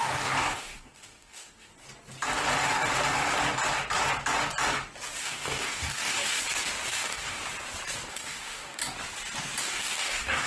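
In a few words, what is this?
sewing machine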